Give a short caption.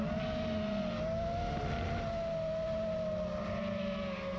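FPV quadcopter's brushless motors whining at a steady, wavering pitch.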